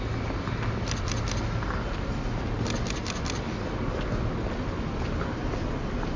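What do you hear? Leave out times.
City street ambience: a steady rumble of road traffic.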